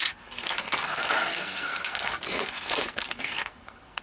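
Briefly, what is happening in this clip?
Small cast-iron and steel stapler parts clinking as they are handled and dropped into a plastic freezer bag, with repeated bursts of plastic-bag rustling.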